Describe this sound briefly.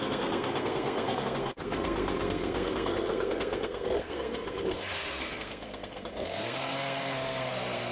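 McCulloch CS 35S two-stroke chainsaw, new and on its first run, running hard and cutting into a log, its engine pitch rising and falling as it works through the wood.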